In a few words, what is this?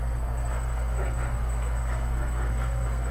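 footsteps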